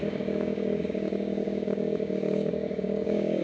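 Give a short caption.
Dirt bike engine revving and running under throttle along a rough trail, with rattling from the ride.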